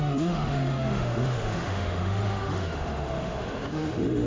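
Yamaha YZ65 two-stroke dirt bike engine being ridden hard. A burst of throttle at the start, then the pitch falls away over the next second or so. It runs lower for a while, with a couple of quick throttle blips near the end.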